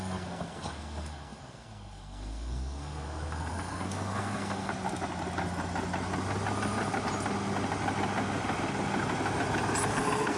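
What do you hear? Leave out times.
CAT D6R XL bulldozer's diesel engine running hard with a steady drone while the dozer works brush.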